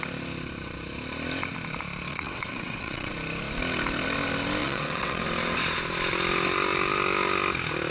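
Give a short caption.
Dirt bike engine, heard close from the camera rider's own bike, repeatedly revving up in pitch and dropping as it accelerates and shifts through the gears.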